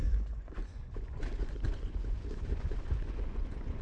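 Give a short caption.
Wind buffeting the microphone and bicycle tyres rumbling over a dirt trail, with scattered clicks and knocks as the bike goes over bumps.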